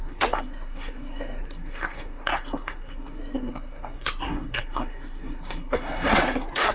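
Close-miked eating sounds: biting and chewing crispy fried chicken, with sharp crunches every second or so and a louder run of crunching near the end.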